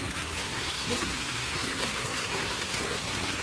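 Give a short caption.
Steady trickling of running water, with short low bird calls repeating throughout.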